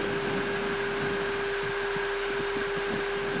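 Airbus A320 cockpit noise while taxiing: a steady whoosh of air-conditioning and avionics fans over the engines at idle, with a constant hum and a light uneven rumble from the wheels rolling over the apron.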